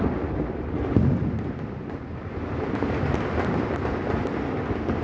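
Smouldering remains of a sky-shot firework shell giving a couple of small pops about half a second and a second in, over a steady rushing noise.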